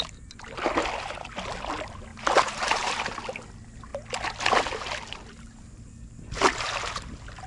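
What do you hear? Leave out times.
A hooked fish thrashing at the surface beside a kayak while a landing net is dipped and swept through the water: several separate bursts of splashing.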